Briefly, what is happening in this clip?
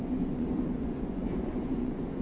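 A Moscow Metro 81-760A/761A "Oka" subway train running between stations, heard from inside the car: a steady low rumble of wheels and running gear.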